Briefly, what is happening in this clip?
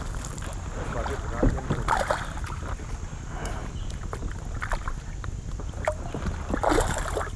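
A hooked smallmouth bass splashing at the surface beside a kayak as it is played and scooped into a landing net, in several short bursts with scattered knocks of gear against the kayak.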